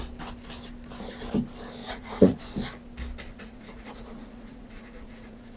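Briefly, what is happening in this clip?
Wide paintbrush laying blue paint onto a primed wooden cabinet panel: a run of quick, soft bristle swishes and rubs, with a few sharper taps.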